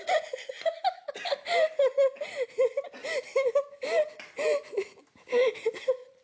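A woman laughing in a long fit of short pulses, about four a second, with breathy catches between them; it breaks off briefly a couple of times near the end.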